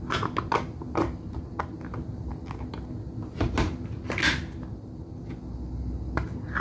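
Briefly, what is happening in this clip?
Thin clear plastic lids being pressed onto plastic pudding cups.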